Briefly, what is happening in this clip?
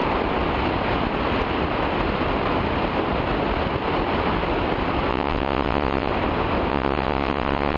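Steady rushing airflow noise of an L-13 Blaník glider in flight, the wind pressing on a camera mounted outside the cockpit.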